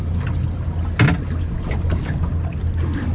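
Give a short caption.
Steady low wind rumble on the microphone aboard a small boat, with scattered sharp clicks and knocks throughout.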